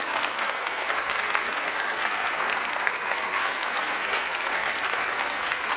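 A congregation applauding steadily: many people clapping at once.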